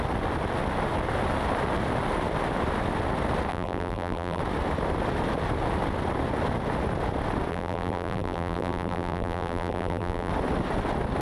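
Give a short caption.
Wind rushing over a helmet-mounted GoPro at road speed, with the Yamaha XT660Z Ténéré's single-cylinder engine running underneath.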